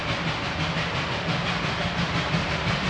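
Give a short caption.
Narrow-gauge Puffing Billy steam locomotive working toward the camera out of sight behind trees, its exhaust beats coming in a fast, steady rhythm over a hiss of steam.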